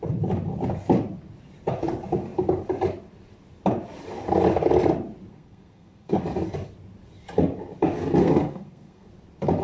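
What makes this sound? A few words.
snow scraping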